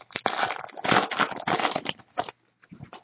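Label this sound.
card pack wrapper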